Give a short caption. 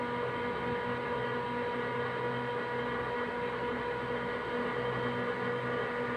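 Steady machinery drone at a constant level.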